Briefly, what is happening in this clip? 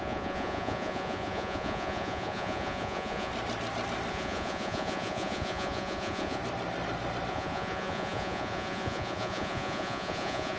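Diesel road-switcher locomotive's engine running as it moves slowly through a rail yard.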